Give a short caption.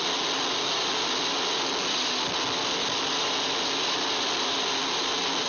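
Harsh noise wall: a loud, dense, unchanging wall of distorted static filling the whole range, with no rhythm and no change in pitch.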